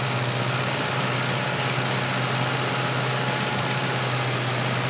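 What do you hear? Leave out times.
Small DC electric motors of a homemade miniature tractor running with a steady hum, the belt-driven model engine flywheel spinning.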